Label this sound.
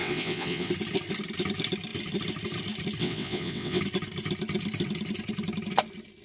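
mechanical toy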